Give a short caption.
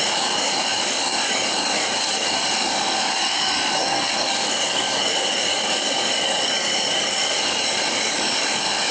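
AGARO 800W handheld mains vacuum cleaner running at full power with a steady whine while its nozzle sucks debris off a carpeted car floor mat.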